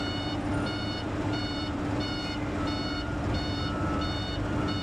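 Truck reversing alarm beeping steadily, about two beeps a second, over the low hum of a diesel engine running.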